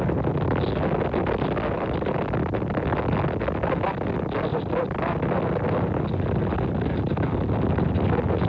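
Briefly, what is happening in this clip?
Saturn V rocket roar, a continuous rumbling crackle with a windy, buffeting edge from the microphone.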